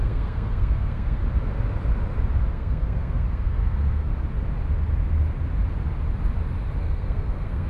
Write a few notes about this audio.
Environmental sounds, The house has been demolished, Now become a temporary park, The future will be built into the building, Motorcycle sound, Traffic Sound, Binaural recordings, Zoom H4n+ Soundman OKM II